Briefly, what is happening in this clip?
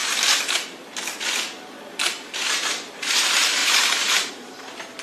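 Many camera shutters clicking in rapid, dense bursts, with short lulls between volleys.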